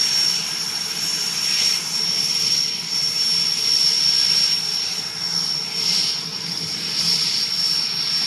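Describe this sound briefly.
IAR 330 Puma military helicopter running on the ground with its main rotor turning, ready for take-off: a steady high turbine whine over the engine and rotor noise.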